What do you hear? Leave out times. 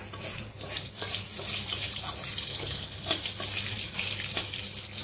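Dried red chillies, bay leaves and whole garam masala sizzling in hot oil in a kadai, the tempering (phoron) stage of the curry.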